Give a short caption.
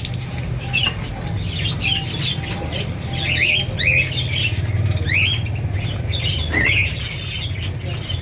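A roomful of caged budgerigars and lovebirds chirping and chattering: many quick, high chirps rising and falling in pitch, over a steady low hum.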